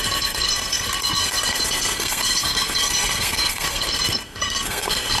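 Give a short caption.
Lid of a Dutch oven rattling on the pot at a full boil, steam lifting it in runs of quick light metallic clicks.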